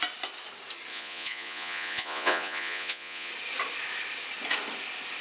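Flat metal spatula stirring a simmering curry in a stainless steel kadai, with irregular clinks and scrapes of metal on the pan over a steady sizzle of the gravy.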